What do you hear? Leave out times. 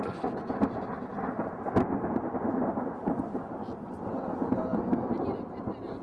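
Wind buffeting the camcorder's microphone: a loud, continuous rough rushing with crackles and clicks.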